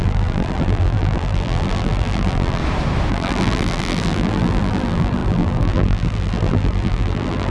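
Storm surf breaking and churning against rocks, with strong wind buffeting the microphone in a constant low rumble. A wave breaks with a louder hissing rush about three seconds in.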